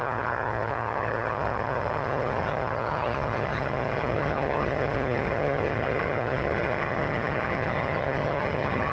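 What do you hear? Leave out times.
Concorde's four Olympus 593 turbojets on landing approach.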